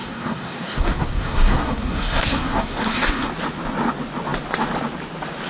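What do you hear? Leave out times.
Footsteps pushing through dry leaves and brush, with irregular twig snaps and branches swishing past, under a low rumble on the microphone.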